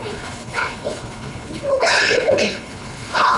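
Children's voices at a distance, with a loud, harsh vocal burst a little past halfway and a shorter one near the end.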